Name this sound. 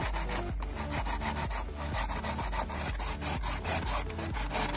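sandpaper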